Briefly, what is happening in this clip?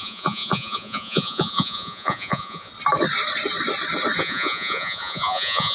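Masala of onion, tomato and spices frying in ghee in a clay pot, with a steady sizzle, stirred with a wooden spoon that scrapes and knocks against the pot in many short clicks.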